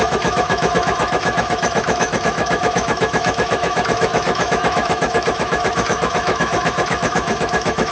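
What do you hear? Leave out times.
Homemade Gingery milling machine running with a fly cutter skimming the edge of a work-table rail: a steady machine sound with a fast, even rhythm of cutter strikes.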